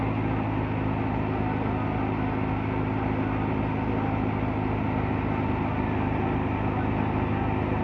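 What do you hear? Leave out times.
Massey Ferguson 385 tractor's diesel engine running at a steady speed under load, driving a wheat thresher through its PTO, with the thresher's drum and blower running along with it. The hum stays even throughout.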